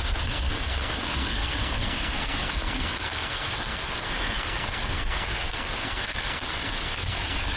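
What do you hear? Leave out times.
Breaded balut duck eggs deep-frying in hot oil in a steel wok.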